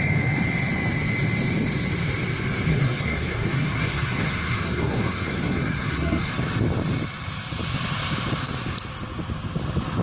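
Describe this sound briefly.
Twin Rolls-Royce BR710 turbofans of a Bombardier Global 5000 business jet running as it taxis past: a steady rumble with a high jet whine over it.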